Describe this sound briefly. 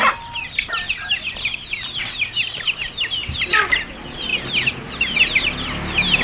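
A flock of chickens, with young chicks cheeping nonstop in quick, high, falling peeps and hens clucking now and then.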